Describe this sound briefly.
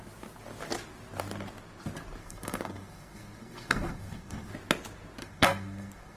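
Plastic shrink-wrap on a small cardboard box being slit with a serrated knife and peeled off by hand: scattered crinkles, scrapes and sharp ticks.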